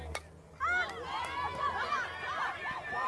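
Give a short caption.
Crowd of players and spectators shouting and chanting cheers in high voices throughout a softball at-bat.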